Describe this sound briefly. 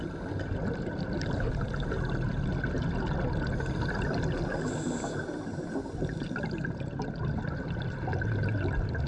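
A scuba diver breathing through a regulator underwater.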